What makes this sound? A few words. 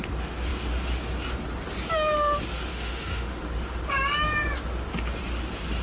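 cat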